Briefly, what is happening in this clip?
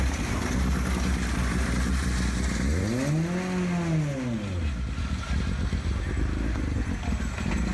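Formula 3 racing car engines idling with a steady low note.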